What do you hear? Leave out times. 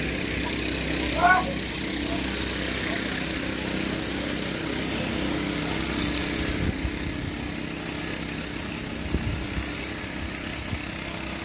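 An engine running steadily at idle.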